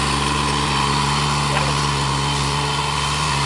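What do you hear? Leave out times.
Steiner 430 tractor's engine running steadily while the machine is driven slowly.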